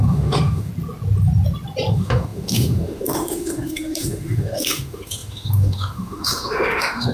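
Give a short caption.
Close-up wet chewing and lip-smacking of a person eating grilled fish and rice.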